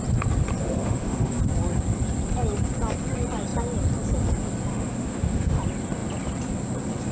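Outdoor ambience: a low rumble of wind on the microphone, faint distant voices in short snatches, and a thin steady high-pitched whine throughout.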